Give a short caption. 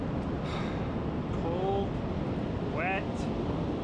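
Heavy wind buffeting the microphone of a camera mounted on a moving e-bike, with surf running behind it.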